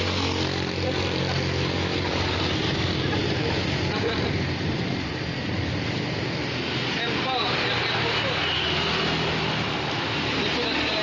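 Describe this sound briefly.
Roadside traffic: motorbike engines running and passing.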